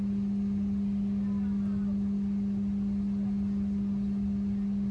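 Steady Boeing 777-300ER cabin noise: a constant low rumble with a strong unchanging hum.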